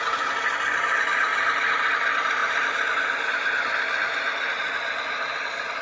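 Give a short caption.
HO scale model diesel locomotives running along the track: the whirring of their motors and gears and the rattle of their wheels on the rails, with some squeal.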